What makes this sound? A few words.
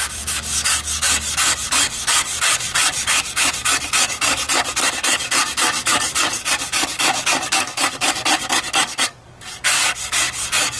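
razor blade scraping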